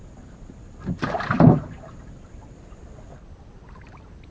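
A single splash of water beside a wooden canoe about one and a half seconds in, followed by a faint water background.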